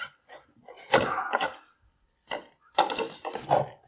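A printed card sleeve slid off a small white cardboard box, the cardboard scraping, and the box knocking on a wooden tabletop in several short, uneven bursts.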